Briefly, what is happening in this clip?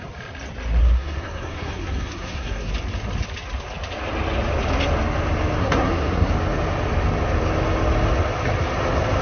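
Heavy diesel earthmoving machinery, dump trucks and a bulldozer, running under load.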